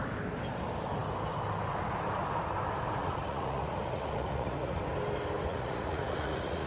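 Airbus A330neo's Rolls-Royce Trent 7000 jet engines running as the aircraft rolls, a steady rush of jet noise, with a faint high ticking about three times a second.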